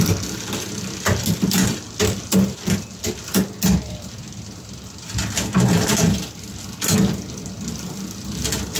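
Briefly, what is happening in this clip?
Bicycle drivetrain turned by hand on a workstand: chain running over the chainrings, rear derailleur and cassette.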